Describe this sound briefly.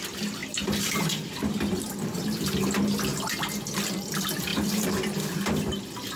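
Water running and splashing.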